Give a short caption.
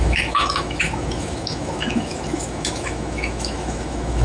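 Close-miked chewing and mouth smacking on a fried chicken wing: faint, scattered wet clicks.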